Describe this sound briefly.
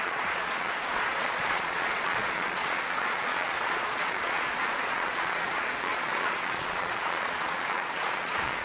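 Audience applauding: near silence.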